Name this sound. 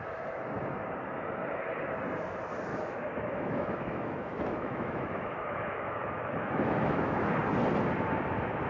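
jet airliner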